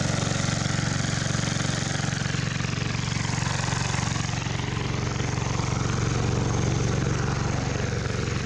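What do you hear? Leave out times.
Hand tractor's small engine running steadily.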